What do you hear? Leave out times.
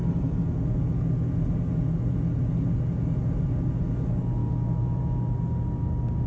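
Goodman gas furnace running: a steady low mechanical hum with a few faint steady whine tones above it.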